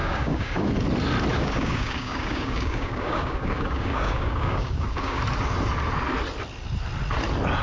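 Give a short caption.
Downhill mountain bike riding a rough, wet trail at speed: a steady rush of wind and tyre noise over wet dirt and rock, broken by frequent knocks and rattles of the bike over bumps.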